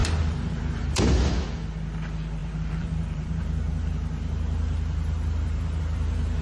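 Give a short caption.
A Ford E450 ambulance's 6.8 L V10 gas engine idling with a steady low hum.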